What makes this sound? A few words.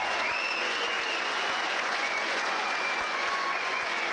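audience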